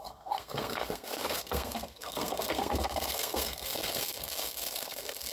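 Crinkling and tearing of a small plastic packet as it is pulled from a cardboard mystery-figure box and opened, an irregular crackle that gets fuller and louder about halfway through.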